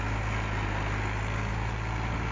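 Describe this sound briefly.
Ford 3600 tractor's three-cylinder engine running steadily while it drags an implement through dry soil.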